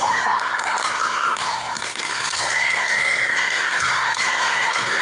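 Female high-school kendo fencers giving long, high-pitched kiai cries that rise and fall in pitch. Sharp clacks of bamboo shinai and foot stamps on the wooden floor run through it.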